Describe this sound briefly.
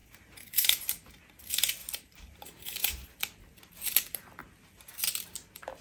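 Kitchen knife slicing a green chili pepper held in the hand.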